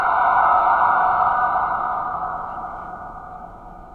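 A ringing tone made of several close pitches, used as a title sting, holding and then fading away over about three seconds.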